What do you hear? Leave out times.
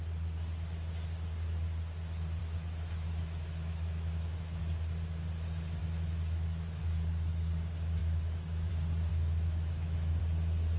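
Narrow-gauge diesel locomotive of the Alishan Forest Railway hauling a cargo train: its engine drones steadily and grows louder as it approaches.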